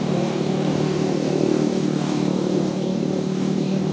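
A motor vehicle's engine running steadily at an even pitch.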